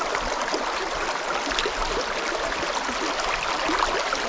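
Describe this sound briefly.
Small mountain stream flowing steadily, an even rush of water.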